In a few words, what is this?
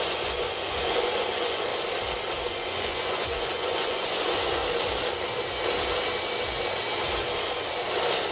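chop saw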